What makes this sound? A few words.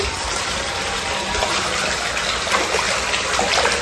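water pouring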